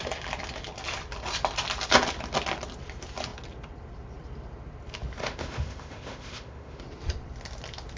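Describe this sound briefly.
Plastic and foil trading-card packaging crinkling and tearing as packs and boxes are opened, with cards being handled, in irregular bursts of rustling and light clicks.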